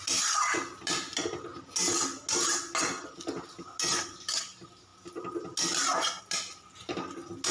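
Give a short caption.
Metal spatula scraping and stirring radish greens around a metal karai in quick, irregular strokes.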